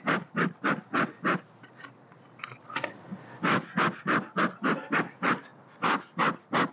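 Bee smoker's bellows pumped in quick puffs, about three a second, blowing smoke to drive the honey bees down into the hive. The puffing breaks off for about two seconds shortly after the start, then picks up again.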